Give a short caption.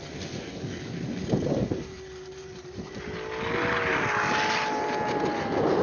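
A Ford Super Duty pickup's engine revving up and down as the truck pushes snow with its plow.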